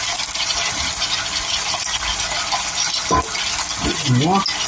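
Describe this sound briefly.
Chopped vegetables frying in a stainless steel pot, a steady sizzling hiss, with a few light knocks as the pieces are stirred or dropped in.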